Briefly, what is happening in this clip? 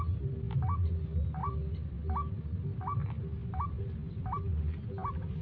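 White-breasted waterhen calls, the lure call for waterhen snaring.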